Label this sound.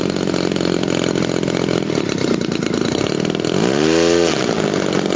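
model aircraft engine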